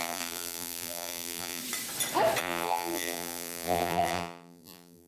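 Forks clinking and scraping against ceramic plates, with scattered light knocks of dishes being handled on a stone countertop.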